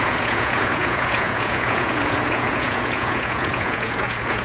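Audience applauding, a dense patter of many hands clapping that eases a little toward the end.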